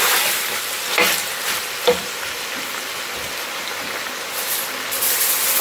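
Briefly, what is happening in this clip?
Pork and onions sizzling as they fry in an aluminium pot, stirred with a wooden spoon.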